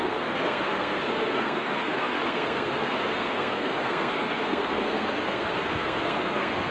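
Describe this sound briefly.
Shallow rocky river rushing over rapids: a steady, even rush of water.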